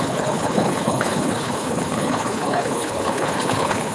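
Steady street noise with the hum of running vehicle engines.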